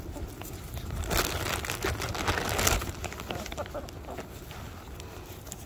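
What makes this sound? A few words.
plastic bag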